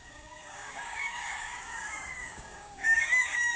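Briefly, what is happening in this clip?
Gamecocks crowing.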